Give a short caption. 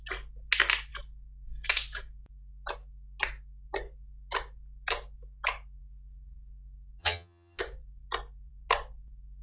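Homemade slime being pressed and poked by hand.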